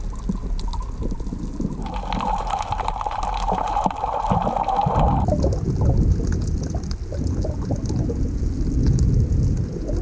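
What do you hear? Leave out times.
Underwater ambience heard through a submerged camera: a low, muffled rumble of moving water.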